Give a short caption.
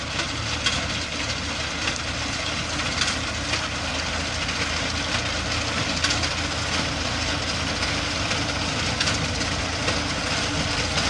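Diesel tractor engine running steadily while driving a front-mounted reaper binder through standing wheat, growing gradually louder as the machine comes closer.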